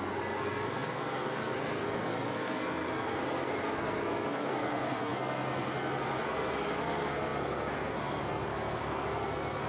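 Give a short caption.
Engine and road noise of a slow-moving vehicle heard from inside its cabin: a steady low drone.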